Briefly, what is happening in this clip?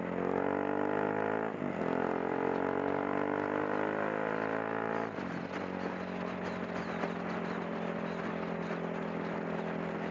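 Motorcycle engine heard from the rider's seat while riding in traffic, its pitch climbing as it accelerates and stepping down at gear changes.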